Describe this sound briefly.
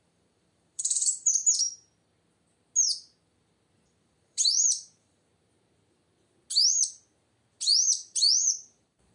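Female kolibri wulung sunbird singing.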